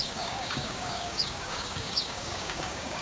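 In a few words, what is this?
bird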